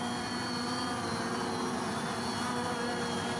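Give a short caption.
MJX Bugs 2 quadcopter's four brushless motors and propellers buzzing steadily as it hovers low, a whine of several held tones that waver slightly.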